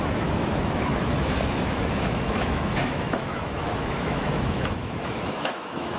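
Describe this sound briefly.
City street traffic with a tram rolling through the intersection.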